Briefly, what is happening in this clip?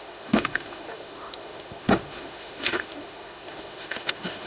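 A cooked bamboo tube being split and broken open.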